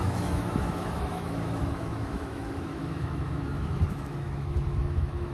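A car engine idling with a steady low hum, with wind rumbling on the microphone.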